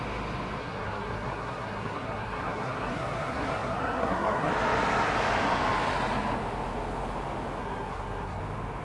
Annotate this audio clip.
Traffic noise outside shopping centre
Traffic noise of vehicles driving by outside shopping centre. Dalton Road, Epping VIC 3076. Australia. Recorded with Zoom H4n Pro. Enjoy.
Melbourne, Australia.
street, traffic, noise, driving, cars, field-recording, road, town, city